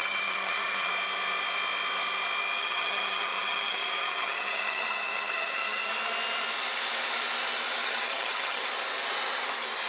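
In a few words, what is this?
pipe threading machine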